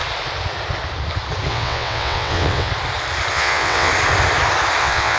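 Small waves breaking and washing up a sand-and-shingle shoreline, with wind buffeting the phone's microphone as a low, fluttering rumble.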